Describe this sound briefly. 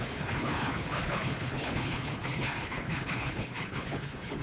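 Western Maryland Scenic Railroad steam locomotive 1309, a 2-6-6-2 articulated Mallet, passing directly beneath at close range: a very loud, rushing blast of exhaust and steam.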